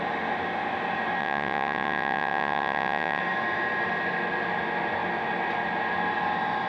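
Polamco Tarnow TUJ-50M engine lathe running steadily under power, a drive hum with a steady high whine over it.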